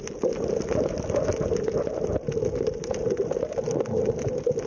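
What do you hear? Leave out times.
Underwater ambience picked up by a camera in its housing on a reef: a steady low hum with constant fine crackling and ticking.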